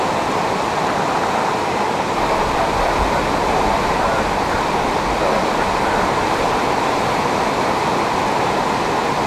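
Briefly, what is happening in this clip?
Steady rushing of fast-flowing floodwater around trees and an inflatable rescue raft.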